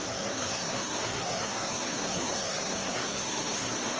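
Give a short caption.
Shallow rocky river rushing steadily over and between boulders in a rapid.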